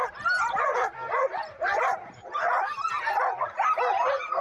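A team of harnessed sled huskies barking all at once, a continuous din of many overlapping high calls.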